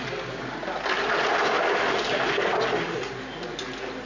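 Casino chips being handled by a roulette dealer: a sliding, rustling clatter that swells about a second in and fades out by three seconds, with a few light clicks near the end.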